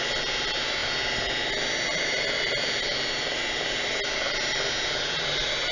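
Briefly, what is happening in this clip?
Handheld electric angle grinder with a polishing pad running steadily with a high whine while buffing an aluminum pontoon tube.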